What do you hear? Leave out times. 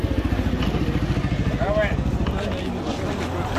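Rushing of a muddy flooded stream.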